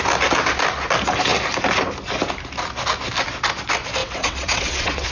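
Small scissors cutting through a sheet of painted paper: a run of quick, irregular snips with the scrape and rustle of the paper.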